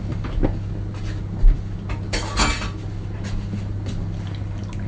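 A metal spoon knocking against a glass mixing bowl while raw chicken is turned in a wet marinade. There are a few separate knocks, the loudest cluster about halfway through, over a low steady hum.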